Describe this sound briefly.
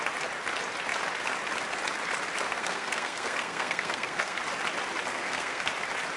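A large audience applauding steadily, a dense and even wash of many hands clapping that holds its level throughout.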